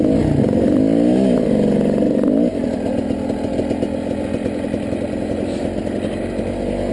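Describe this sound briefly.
Dirt bike engine revved and eased in repeated bursts of throttle over rough rocky ground.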